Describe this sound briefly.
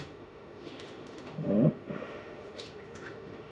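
Eggs cracked and broken over a ceramic mixing bowl.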